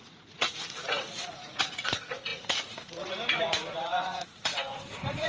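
Water and drill cuttings pouring from a borewell drilling rig's discharge chute and splashing onto the ground, with scattered knocks and clicks. Voices call out briefly a little past the middle.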